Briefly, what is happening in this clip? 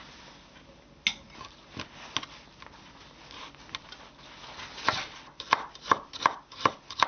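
Kitchen prep sounds: scattered rustling and light clatter of paper towel and raw beef being handled.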